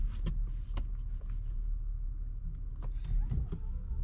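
Low, steady rumble of a car's engine and drivetrain heard inside the cabin while the car reverses into a parking space, with a few brief sharp clicks.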